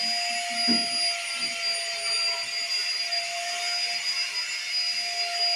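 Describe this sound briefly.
Corded stick vacuum cleaner running steadily, a high motor whine over a rushing hiss as it cleans sofa upholstery and carpet.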